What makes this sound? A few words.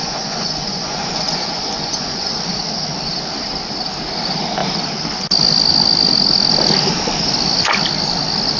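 insects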